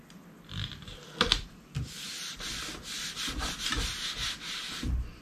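Hands rubbing and sliding a card-stock panel against a cutting mat, giving a dry papery rustle. There are a couple of sharp taps between one and two seconds in.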